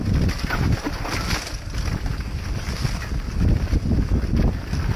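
Wind buffeting an action camera's microphone during a fast downhill mountain-bike descent, over a rough low rumble and rattle of tyres and bike on a bumpy dirt trail.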